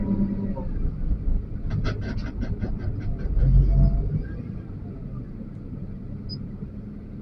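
XCMG LW500HV wheel loader's diesel engine running under load with a deep rumble, easing down to a lower, steadier running about four and a half seconds in. A quick rattle of about ten sharp clicks comes about two seconds in.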